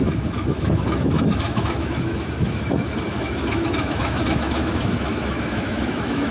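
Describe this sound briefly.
A passing train of rail tank wagons knocking and clanking over the track.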